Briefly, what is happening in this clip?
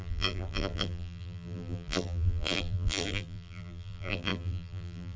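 Ratchet wrench clicking in short, irregular runs with metal-on-metal clinks as a nut on an excavator hydraulic pump's drive-gear shaft is worked. A low steady hum runs underneath.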